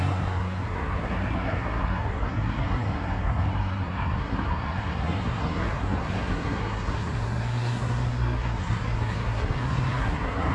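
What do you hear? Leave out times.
City street traffic: cars and other vehicles passing with a steady engine rumble and tyre noise.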